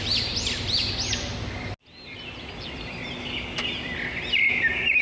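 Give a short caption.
Birds chirping: many short, repeated calls overlapping one another.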